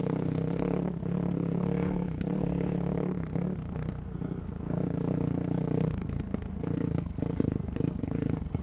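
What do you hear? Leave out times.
Dirt bike engine running under way, its pitch holding fairly steady with small rises and dips as the throttle is worked. Frequent knocks and clatter come from the bike riding over rough ground.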